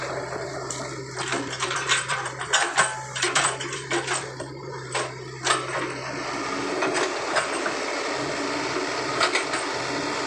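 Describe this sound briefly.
Sany mini excavator's diesel engine running with a steady hum.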